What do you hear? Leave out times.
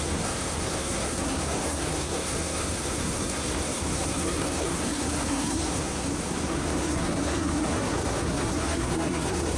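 Rice color sorter running: a steady machine hum with an even hiss, as rice streams out of its outlet chutes.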